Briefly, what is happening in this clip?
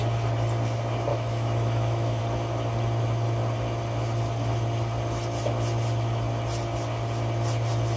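Steady low electrical hum, with a few faint ticks scattered through it.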